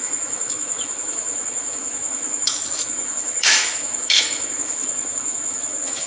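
Sewing machine running steadily, a fast even rhythm with a constant high whine. A little under three and a half seconds in, a metal spoon clicks sharply twice against a ceramic plate, about half a second apart.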